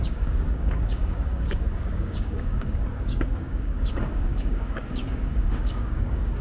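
Outdoor ambience: a steady low rumble with many short, high ticks scattered through it, and a brief burst of noise at the very start.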